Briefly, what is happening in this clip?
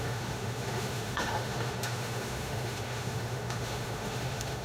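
Browned chicken pieces sizzling in a nonstick frying pan as they are stirred with a plastic slotted spoon.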